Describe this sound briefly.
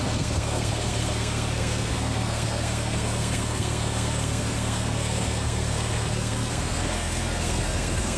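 A motor vehicle's engine hums steadily under a loud rush of rain.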